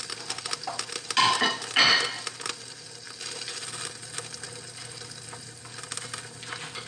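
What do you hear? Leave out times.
Kitchen clatter of plates, pans and utensils.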